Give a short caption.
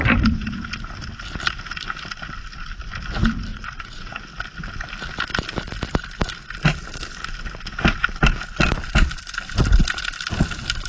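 Underwater sound through a diver's camera housing.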